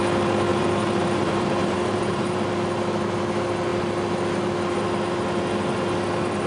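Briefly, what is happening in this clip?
FlightStar ultralight's engine and propeller running steadily in cruise flight: a constant, unchanging drone with a strong, even hum and rushing noise.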